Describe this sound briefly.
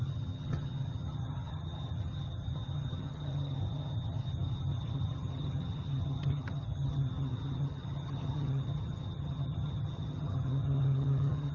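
Crickets trilling steadily and unbroken in a high, even pitch, over a louder low steady hum.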